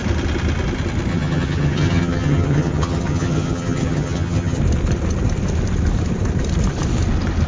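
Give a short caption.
Small outboard motor running steadily at low speed.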